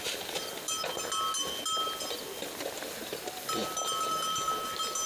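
Small bells on a passing herd of goats ringing faintly and unevenly, with a few light taps of hooves or trekking-pole tips.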